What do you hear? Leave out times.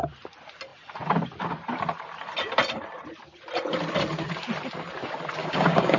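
A hand pump being worked, with water running from its hose into a bucket.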